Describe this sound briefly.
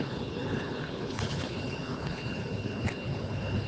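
Regional jet's rear-mounted turbofan engines running at taxi power, a steady whine over a low rush, as the plane rolls past. A few short sharp knocks.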